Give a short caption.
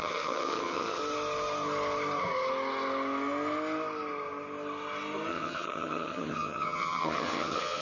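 BMW E36 drifting in tight circles.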